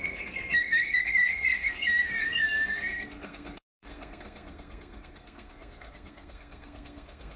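Metal-on-metal squeal from a Merseyrail electric train: a loud, wavering high-pitched tone lasting about three seconds. After a brief break it gives way to a quieter, steady low hum.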